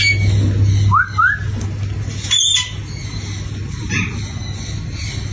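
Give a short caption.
African grey parrot calling: two short rising whistles, a sharp squawk.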